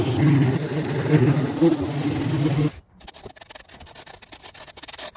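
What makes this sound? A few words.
lawn trimmer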